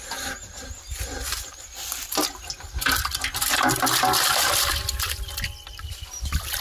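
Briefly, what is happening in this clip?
Water splashing and trickling in irregular spells, with scattered knocks.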